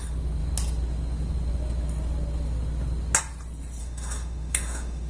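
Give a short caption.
Fork and knife clinking against a plate while cutting a soft, omelette-like egg dish.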